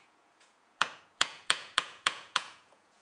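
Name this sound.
chisel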